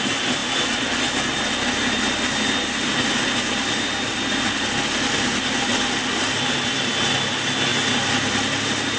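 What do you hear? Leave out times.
Food processor running steadily on its chop setting, its blade chopping cauliflower florets into coarse crumbs, with a steady high whine over the motor's noise.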